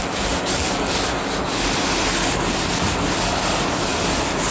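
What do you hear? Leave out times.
Cloth duster wiping chalk off a chalkboard: a steady, quiet rubbing of cloth against the board surface.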